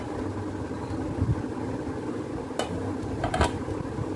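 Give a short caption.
A steady mechanical hum, like a running fan, under grated potato being washed by hand in a glass bowl of water, with a few short clicks and clinks from the bowl and plate.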